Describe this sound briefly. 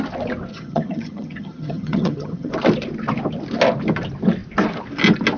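Irregular knocks and clatter of gear and footsteps in a small fishing boat while a fish is played and a landing net is readied, with water lapping at the hull.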